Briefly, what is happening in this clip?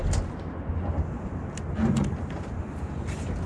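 Boat engine idling, a steady low hum, with scattered light clicks and knocks.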